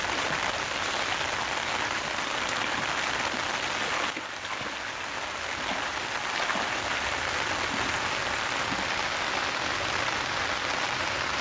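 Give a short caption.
Steady rain falling on leaves and water: an even hiss flecked with small drop ticks.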